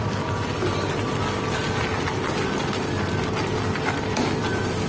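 Carrot, milk and sugar mixture simmering in a frying pan: a steady low bubbling with scattered soft pops. A single light knock a little over four seconds in.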